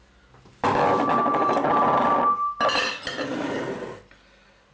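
A small kitchen knife sawing into a pineapple to cut a ring, rasping and scraping against the surface beneath in two stretches, the first with a thin steady squeal through it.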